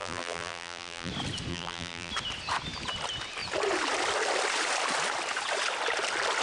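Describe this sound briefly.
Shallow river water splashing as a large wels catfish thrashes while being hauled by hand, and the handler wades.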